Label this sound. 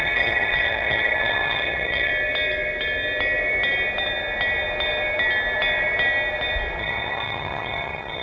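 wind chime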